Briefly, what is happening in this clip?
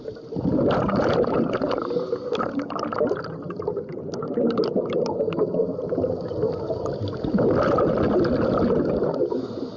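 Scuba regulator breathing underwater.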